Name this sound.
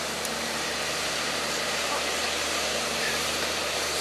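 engine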